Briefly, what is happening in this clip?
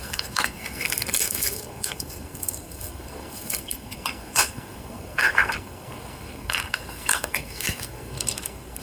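Small crinkling rustles and scattered sharp clicks as glitter decorations and confetti pieces are handled and dropped onto slime in a tray.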